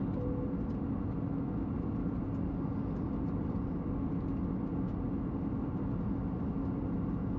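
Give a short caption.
Cabin noise of an Airbus A320neo in cruise, heard from a window seat: a steady rush of airflow and engine noise from its CFM LEAP-1A turbofans, with a steady low hum under it.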